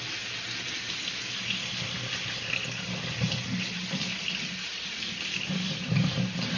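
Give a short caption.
Kitchen faucet running steadily into a stainless steel sink, cold water pouring through a fine-mesh strainer of rice being rinsed to wash off the starch.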